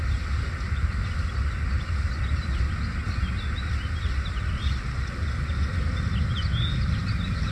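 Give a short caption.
Outdoor ambience: scattered small bird chirps over a steady low rumble.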